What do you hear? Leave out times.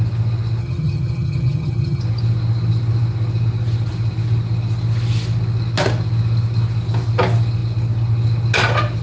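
A steady low hum with three sharp metal knocks: an aluminium pressure cooker pot being handled and set down on a gas stove's grate.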